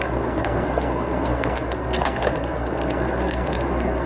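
Paper and small items being handled: scattered, irregular light clicks and crinkles.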